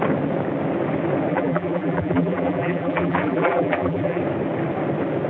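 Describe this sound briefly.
Steady, unbroken drone of a propeller airplane's engines on an old, dull-toned film soundtrack.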